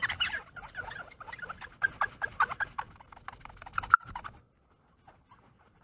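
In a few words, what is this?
scrubbing pad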